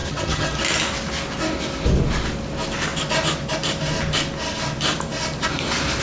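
A knife blade scraping and cutting through black heat-shrink tubing held in gloved hands: faint scratching and rubbing with small ticks, and a dull knock a little over one and a half seconds in.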